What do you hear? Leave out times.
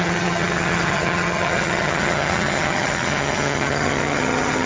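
Powered paraglider trike's engine and propeller droning overhead, growing louder as it comes closer, with its pitch bending slowly as it passes.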